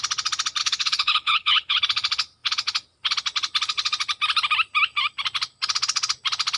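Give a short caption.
Caged decoy bulbul (merbah lekir) singing.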